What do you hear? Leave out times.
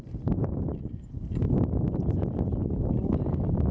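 Strong wind buffeting the camera microphone.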